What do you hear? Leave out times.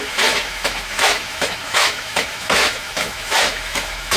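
Objects being handled: irregular knocks, clacks and rubbing or scraping sounds throughout.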